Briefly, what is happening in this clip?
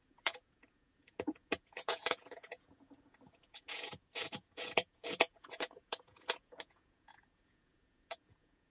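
Pencil scratching as lines are marked on beech boards against a metal protractor and steel ruler, with the tools and boards clicking and sliding on a table.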